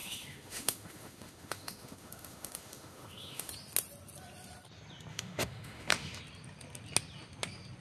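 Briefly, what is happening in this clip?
Small wood fire crackling with sharp, irregular pops under a flat stone on which eggs are frying. Faint bird calls are heard in the background.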